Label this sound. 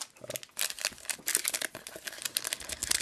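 card packet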